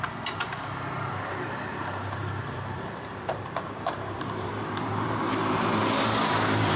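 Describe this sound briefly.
Scattered sharp metal clicks and clinks of tools and loose parts being handled while scooter parts are unbolted.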